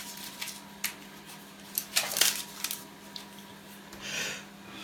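Near-quiet room with a faint steady hum and a few light handling noises. There is a single click about a second in, a quick cluster of sharp clicks and knocks around two seconds, and a brief soft scrape a little after four seconds.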